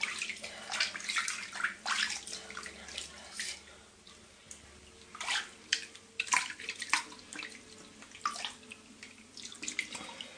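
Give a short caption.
Water splashing and dripping in a plastic baby bath as hands wash and move an infant in it: small irregular splashes and drips in loose clusters.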